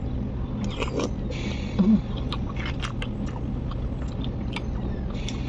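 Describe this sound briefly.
Close-up eating sounds.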